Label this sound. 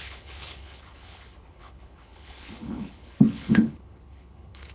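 chicken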